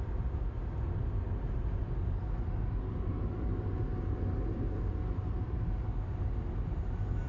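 Car driving along a road: steady low rumble of road and engine noise.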